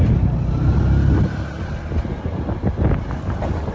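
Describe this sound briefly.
Street traffic.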